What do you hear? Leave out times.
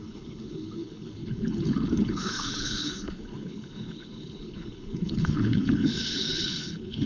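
Scuba diver breathing through a regulator underwater.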